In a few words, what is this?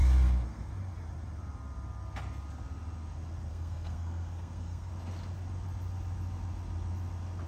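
railcar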